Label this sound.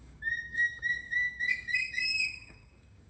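monkey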